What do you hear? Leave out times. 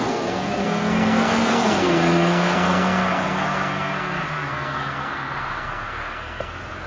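An emergency vehicle's siren wailing.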